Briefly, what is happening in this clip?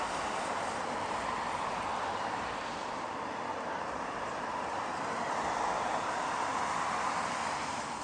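Road traffic heard from a distance: a steady hiss of tyres and engines from passing cars, swelling and easing off a few times.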